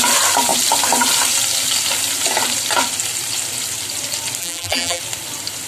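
Chopped onions and cumin seeds sizzling in hot oil in a metal kadhai, a spoon clicking and scraping against the pan during the first second or so and again around three seconds in, with a single sharp knock about five seconds in. The sizzle slowly quietens as the onions start to soften.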